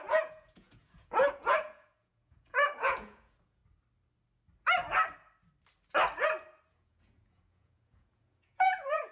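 An upset husky giving six short, pitched, wavering barks, each broken into two quick parts, about one every second or so with a longer pause before the last.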